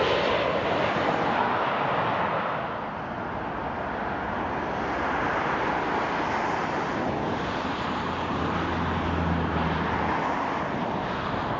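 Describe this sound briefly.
Jet airliner engines on landing approach.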